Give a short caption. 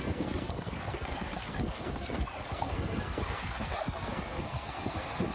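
Rushing river water with wind buffeting the microphone in steady, irregular low gusts.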